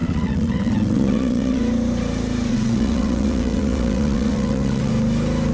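Kawasaki KFX 700 quad's V-twin engine running at low revs as it creeps through a muddy water hole, its pitch wavering up and down with the throttle.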